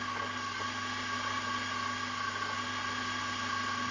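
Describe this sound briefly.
Milling machine spindle running at high speed with a micro drill chuck, a 1/16-inch drill bit boring a pin hole through a steel crankshaft web.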